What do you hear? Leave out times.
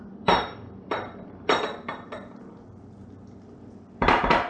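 About a dozen irregular knocks and clinks of a stainless steel measuring cup and spatula against a glass measuring cup, some in quick pairs, as mayonnaise is scraped and tapped out of the cup.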